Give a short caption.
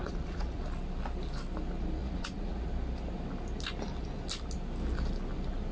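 A person chewing braised pork and rice with the mouth close to the microphone, with scattered short wet clicks and smacks.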